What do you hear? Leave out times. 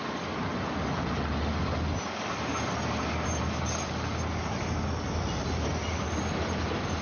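Heavy diesel construction machinery running steadily: a deep engine hum with a thin high whine that rises and falls.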